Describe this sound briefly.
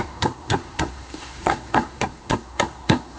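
Meat cleaver chopping raw pork into mince on a wooden chopping board.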